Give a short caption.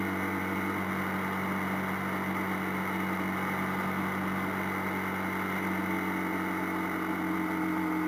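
AKT TT 250 Adventour motorcycle's single-cylinder engine running under way at a steady pace.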